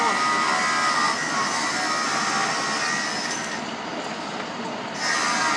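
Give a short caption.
People's voices talking on and off.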